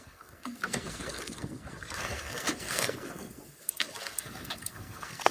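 Wind buffeting the microphone and water lapping against the side of a boat's hull, with a few sharp knocks or clicks scattered through, the loudest about five and a half seconds in.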